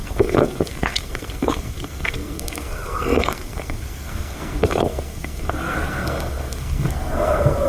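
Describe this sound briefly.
Close-miked mouth sounds of sipping and swallowing tea from a glass cup, with small wet clicks of lips and throat.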